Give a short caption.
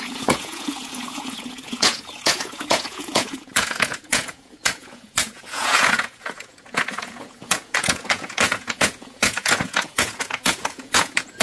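Machete striking and splitting green bamboo: a few spaced sharp knocks and cracks.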